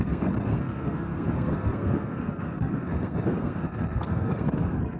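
Motorcycle riding along a road, its engine running under a steady rush of wind on the microphone.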